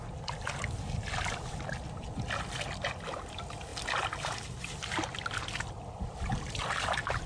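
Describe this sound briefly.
Hands groping and sloshing through shallow muddy paddy water while feeling for fish, with irregular small splashes and trickles.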